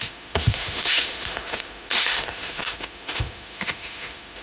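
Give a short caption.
Trading cards and packaging being handled: scattered light clicks and short rustles.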